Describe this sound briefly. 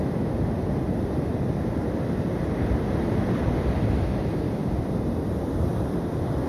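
Sea surf washing onto the beach, mixed with wind buffeting the microphone: a steady rushing noise with a low rumble.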